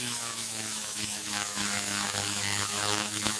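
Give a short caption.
A 50 W fiber laser marking machine making a marking pass on a brass plate.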